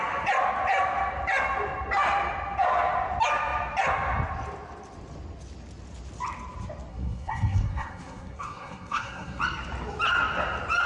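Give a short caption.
Pit bulls barking over and over in quick, sharp series.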